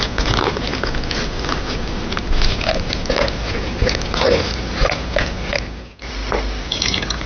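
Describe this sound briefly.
Silicone spatula pressing and scraping grated pear, onion and radish pulp against a fine-mesh strainer to squeeze out the juice: irregular wet crunching and squishing with small clicks.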